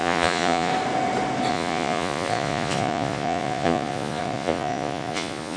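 An Enoden electric train passes slowly through the station's level crossing, its wheels clicking irregularly over the rail joints. A steady high tone sounds over the running noise and stops about five seconds in.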